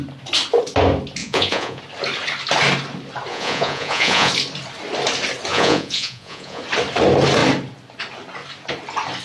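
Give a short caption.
A stream of water pours steadily into a plastic basin full of laundry as the clothes are trodden.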